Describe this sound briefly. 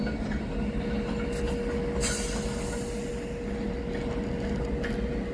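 CN local freight train moving slowly through a rail yard: a cut of covered hopper cars rolling with diesel locomotives, a steady low rumble with a held high tone.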